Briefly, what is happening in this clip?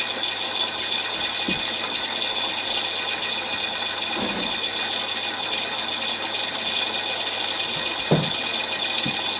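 Miele Professional PW6055 washing machine taking in water for its prewash.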